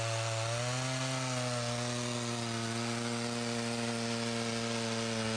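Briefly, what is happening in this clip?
Large two-stroke Stihl chainsaw running at full throttle while cutting through a big oak log, its pitch sagging briefly a few times under load and recovering.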